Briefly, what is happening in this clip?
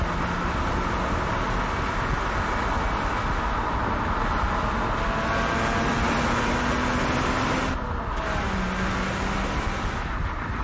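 Mazda RX-8's twin-rotor Renesis rotary engine pulling hard at high revs under acceleration. Its pitch climbs in long stretches and drops back briefly several times.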